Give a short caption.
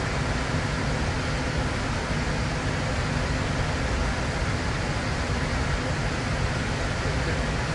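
Steady cockpit noise of a Bombardier Challenger 350 business jet in flight: a low, even rush of air over the fuselage and windscreen mixed with the drone of its twin turbofan engines.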